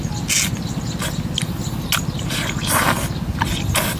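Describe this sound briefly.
Close-up eating sounds of a man biting and sucking roasted fish off a stalk: short slurps and lip smacks, with sharp mouth clicks at irregular moments.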